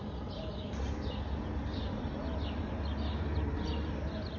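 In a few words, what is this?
birds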